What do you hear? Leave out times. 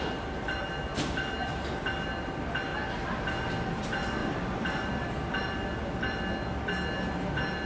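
Diesel-electric freight locomotives running as they move slowly through a yard.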